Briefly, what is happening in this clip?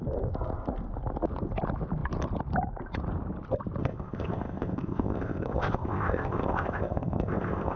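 Heavy tropical rain striking the sea surface in a squall: a dense patter of many small drop hits over a steady low rumble of wind on the microphone and choppy water washing around the camera at the waterline.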